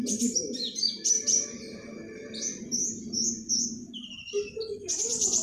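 Caged sunbird (kolibri ninja) singing: a quick run of high, thin chirps and twitters, ending in a fast buzzy trill near the end.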